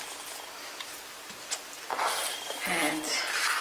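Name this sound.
glue bottle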